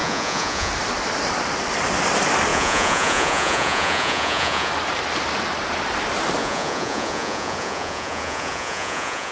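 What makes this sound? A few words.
sea waves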